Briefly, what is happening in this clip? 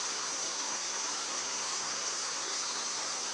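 Steady, even rushing noise with a constant high hiss in it.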